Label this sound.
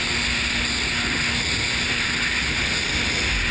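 jet ski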